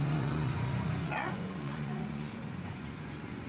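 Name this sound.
vehicle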